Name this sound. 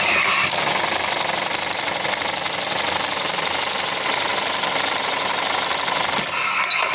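sewing machine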